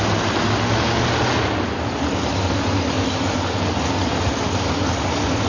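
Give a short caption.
Modified pulling tractor engines running at idle near the sled.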